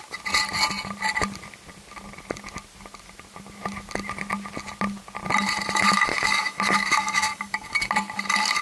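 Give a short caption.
Camera handling noise.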